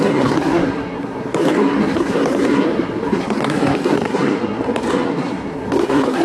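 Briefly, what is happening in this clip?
Fireworks display.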